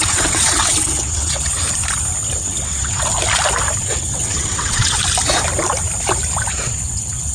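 Shallow water sloshing and splashing as a person wades and works his hands around a woven bamboo fish trap. Scattered short splashes and rustles of wet grass run through it.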